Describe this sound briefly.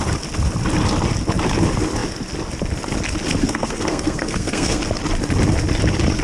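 Mountain bike descending a rocky, leaf-covered trail: tyres rolling over loose stones and the bike rattling with many small knocks, under steady wind noise on the camera microphone.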